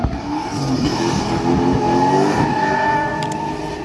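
A drifting car's engine revving up and down hard as it slides, over a steady tyre squeal.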